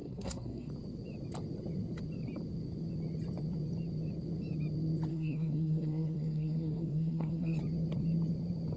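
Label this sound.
hum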